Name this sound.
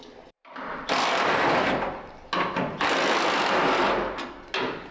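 power driver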